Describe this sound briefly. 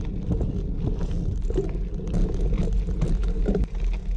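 A mountain bike rolling fast over a dirt singletrack, heard from a camera mounted on the bike: knobby tyres on dirt, with wind rumbling on the microphone and frequent knocks and rattles as the bike goes over bumps.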